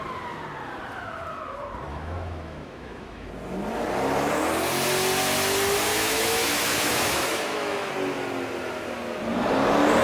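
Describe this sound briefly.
Twin-turbo C7 Corvette V8 running on a hub dyno through repeated tuning pulls.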